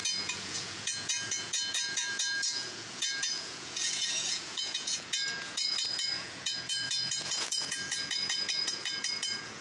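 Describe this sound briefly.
A long steel tyre bar strikes and pries against the steel wheel rim of a Mahindra Bolero Camper, giving repeated ringing metallic clinks.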